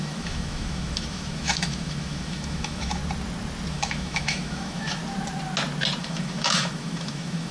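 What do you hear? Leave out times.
Hands handling electrical wires and tape: scattered small clicks and rustles over a steady low hum.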